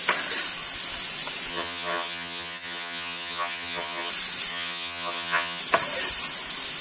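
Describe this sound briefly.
Chopped vegetable momo filling sizzling in a non-stick frying pan while a metal slotted spoon stirs it, scraping and clicking against the pan about a dozen times over a steady hiss.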